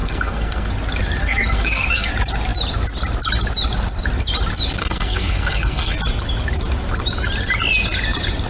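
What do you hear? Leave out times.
A small woodland stream trickling steadily while several birds sing.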